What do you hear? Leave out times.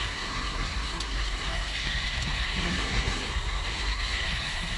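Go-kart engine running, its pitch rising and falling as the revs change, over a strong low rumble.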